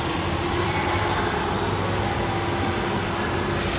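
Steady low background rumble with a faint continuous hum, with no distinct strokes or knocks.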